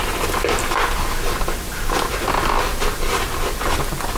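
Handling noise as intercom speaker wires are pushed under a motorcycle helmet's padded lining: soft rustling of wire against foam and fabric, with two small clicks about a second in.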